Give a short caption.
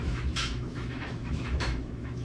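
Click-type torque wrench being adjusted to a higher setting: irregular short clicks and rattles, over a steady low hum.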